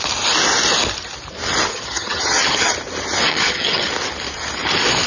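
Footsteps crunching and rustling through dry brush and leaves in irregular bursts, with a sharp click under half a second in.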